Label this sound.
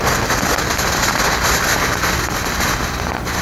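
aluminium foil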